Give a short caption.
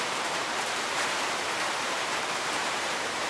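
Steady rain falling, an even hiss throughout.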